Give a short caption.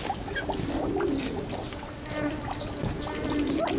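Geese shut in woven bamboo baskets giving short soft calls, some rising in pitch, among scattered clicks and rustling as they shift against the bamboo.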